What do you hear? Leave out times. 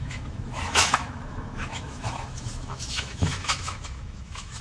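Paper instruction booklet being handled and its pages turned, giving irregular rustles of paper with a few short quieter gaps.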